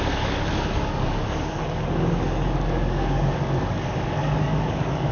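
Semi truck's diesel engine running, heard from inside the cab as the rig rolls slowly forward: a steady low rumble that rises a little about two seconds in.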